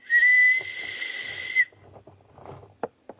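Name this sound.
steam whistle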